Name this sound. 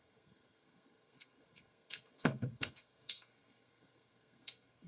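mouth sounds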